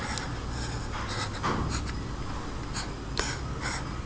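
Pen stylus scratching across a drawing tablet in short, faint strokes as star shapes are drawn, over a low steady hum.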